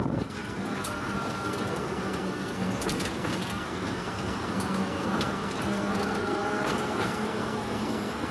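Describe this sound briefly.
Narrow-gauge electric tram running along the track, heard from on board.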